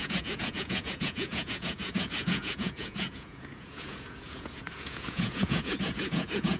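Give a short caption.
Silky Gomboy folding pruning saw cutting through a hard, dense hornbeam log in rapid, even strokes.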